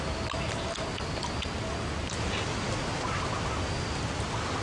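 Mouth sounds of eating shellfish: a handful of short, sharp clicks and smacks in the first two and a half seconds, then only a faint steady background.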